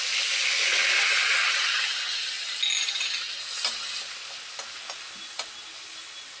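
Coarse garlic-ginger paste sizzling in hot oil in a metal kadhai, loudest about half a second in and then dying down. A perforated metal skimmer clinks and scrapes against the pan several times as the paste is stirred.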